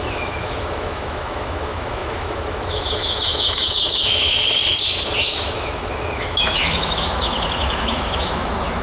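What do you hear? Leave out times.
Bird calls over a steady outdoor hiss: two long runs of rapid high notes.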